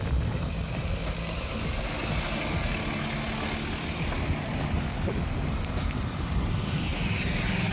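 BMW X1 SUV driving past on an asphalt road: steady tyre and engine noise, swelling somewhat near the end.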